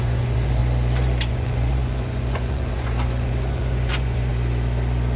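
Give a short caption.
Engine of a tracked Vermeer mini skid steer running steadily while its grapple pulls old footings out of the ground, with a few scattered knocks.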